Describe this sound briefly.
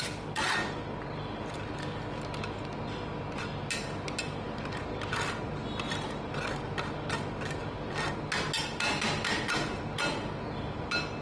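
Two metal spatula scrapers chopping and scraping on a frozen steel ice-cream plate, working rolled-ice-cream base and chocolate candy pieces. The scrapers make rapid runs of clacks and scrapes, with quieter pauses between the runs.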